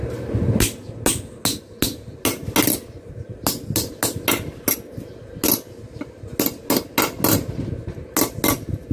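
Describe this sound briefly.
Hand hammer striking a flat steel strip on a small bench anvil.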